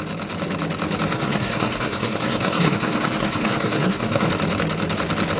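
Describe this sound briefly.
Electric sewing machine stitching a wide, short-length zigzag.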